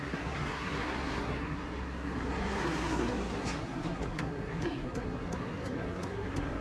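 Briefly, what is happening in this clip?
Car engine and road noise heard from inside the cabin while driving, a steady low hum with a few swells of rushing noise that rise and fade.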